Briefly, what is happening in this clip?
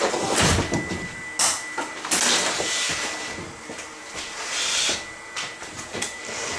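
Wooden kitchen wall cabinet being wrenched off the wall and handled.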